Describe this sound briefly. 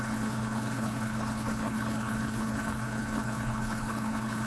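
A steady electrical hum with a stack of overtones and a faint hiss, unchanging throughout.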